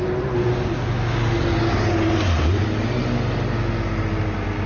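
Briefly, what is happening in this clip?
City street traffic.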